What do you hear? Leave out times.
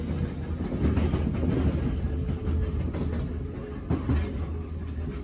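Ezh3 metro car running, heard from inside the car: wheels clattering over rail joints over a steady low hum, with a faint steady whine.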